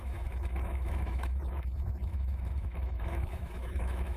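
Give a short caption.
Steady low wind rumble buffeting the microphone of a moving road-going camera, with road noise over it.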